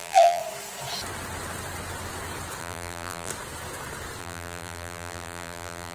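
A toddler's brief falling squeal, then from about a second in, steady rain falling.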